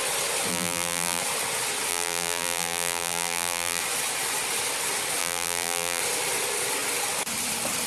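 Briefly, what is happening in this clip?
Large horizontal band sawmill running, its band blade cutting lengthwise through a big log with a steady hiss of blade in wood over the hum of the electric drive.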